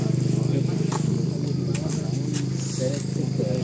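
A motorcycle engine running steadily and fading away over the first three seconds, with people talking faintly in the background.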